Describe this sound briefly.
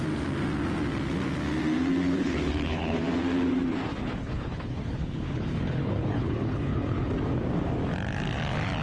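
Motocross bike engine heard from on board, accelerating hard and revving up through the gears, its pitch climbing and dropping back again and again, with the rough noise of the ride and other bikes around it.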